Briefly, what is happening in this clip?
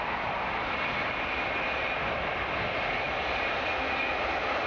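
Boeing 777-300ER's twin GE90-115B turbofan engines running at low thrust as the airliner taxis.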